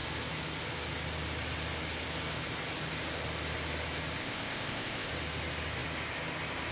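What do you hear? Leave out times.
Large bandsaw mill running steadily, its band blade sawing through a big hardwood log, over a constant machine hum.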